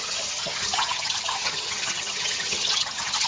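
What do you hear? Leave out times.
Water from a pull-out sink sprayer running over a shaved scalp and splashing into a shampoo basin: a steady spray with small irregular splashes.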